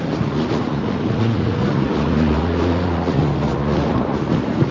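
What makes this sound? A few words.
wind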